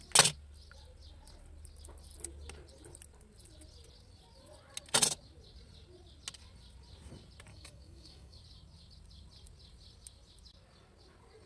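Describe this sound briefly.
A utility knife scraping and cutting the jacket of a coaxial cable.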